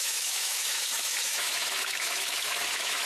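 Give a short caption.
Whole butterflied chicken deep-frying in a large pan of hot oil, just dropped in, the oil sizzling and crackling steadily.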